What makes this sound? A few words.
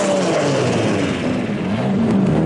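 car engine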